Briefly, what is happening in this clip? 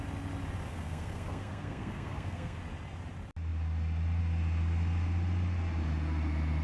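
Heavy diesel machinery at work.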